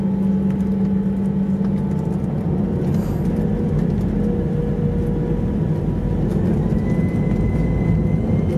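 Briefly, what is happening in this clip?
Airbus A321 turbofan engines heard from the cabin over the wing during the takeoff run: a steady loud rumble with whining engine tones, some of which rise in pitch as the engines spool up.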